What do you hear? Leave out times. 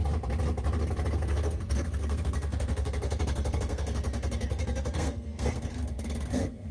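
Loud, rough rumble of a hot-rod drag car with an open exhaust pulling away slowly at close range.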